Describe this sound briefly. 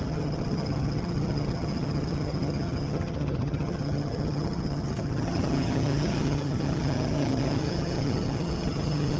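Quad bike (ATV) engine running as it is ridden off-road, the revs rising and falling over and over.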